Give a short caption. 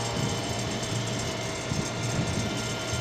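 CNC turning machine running with a steady machine hum. A thin high whine comes and goes, and a few faint knocks sound over the hum.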